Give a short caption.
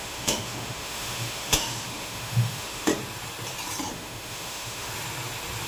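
Metal spatula stirring and scraping a frying vegetable-chop filling of grated beetroot, carrot, peas and mashed potato in an aluminium kadai, over a steady sizzle.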